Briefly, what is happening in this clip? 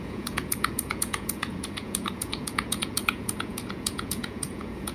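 Round typewriter-style keys of a MOFii Biscuit wireless numeric keypad being pressed one after another.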